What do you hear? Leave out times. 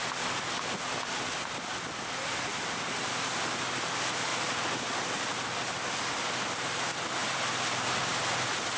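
Motorboat towing a water skier at speed: a steady engine hum under the loud rush of the wake and wind buffeting the microphone.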